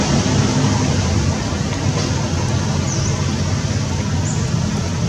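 Steady outdoor background noise with a low hum, like distant traffic, and two brief faint high chirps in the second half.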